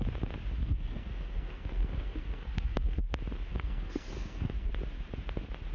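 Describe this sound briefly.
Soundtrack of a sound-and-light experiment clip played back over the hall's speakers: a loud, dense low noise full of crackles and clicks.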